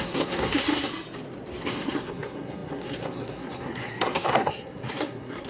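Irregular knocks and clinks of a metal-framed bar stool being moved on a tile floor and sat on, then scattered clicks from hands at a gaming machine. The loudest group of knocks comes about three and a half seconds in.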